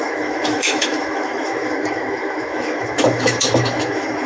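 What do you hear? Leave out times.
Light clicks and knocks from an aluminium pressure cooker being handled.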